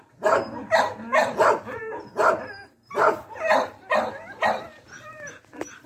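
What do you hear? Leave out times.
Dog barking and whining in repeated short calls, coming in several clusters.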